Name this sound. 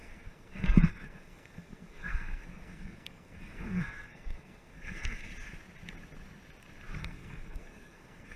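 skis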